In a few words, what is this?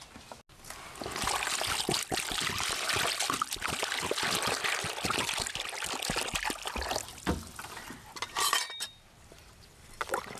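water splashing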